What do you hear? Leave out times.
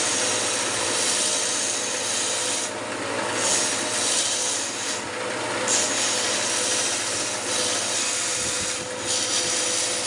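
Narrow belt sander running while an oak handle is pressed against its belt and shaped: a steady motor and belt hum under a sanding hiss that swells and eases as the wood is pressed on and lifted off.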